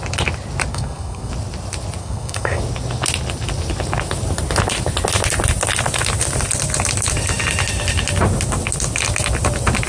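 Plastic bag crinkling and ticking as baking soda is shaken and tapped out of it: scattered light clicks, growing busier about halfway through.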